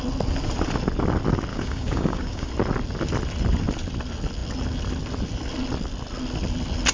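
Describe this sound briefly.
Radon Swoop 170 mountain bike rolling fast down a dirt trail: the knobby tyres rumble over the ground with a faint hum, and the bike clatters with many short knocks over roots and bumps.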